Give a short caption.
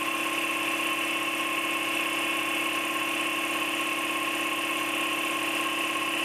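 Campbell Hausfeld 60-gallon twin-piston air compressor, with a 3.2 hp 240 V electric motor, running steadily as it pumps up the tank.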